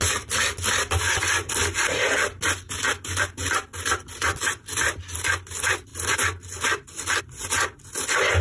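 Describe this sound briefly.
A kitchen knife cuts an onion on a wooden cutting board.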